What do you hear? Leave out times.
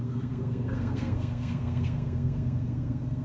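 Steady low mechanical hum.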